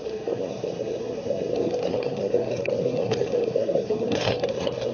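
Steady outdoor background hiss, with a few sharp clicks and a brief rustle from the handheld camera being handled.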